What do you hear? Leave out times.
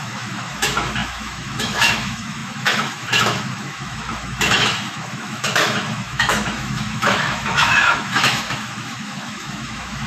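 A cooking utensil clinking and scraping against a pan and pot in a run of sharp knocks.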